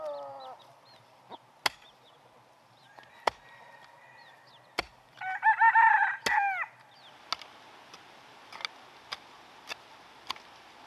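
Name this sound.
rooster, hoe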